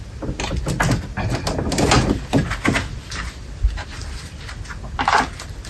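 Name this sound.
hand handling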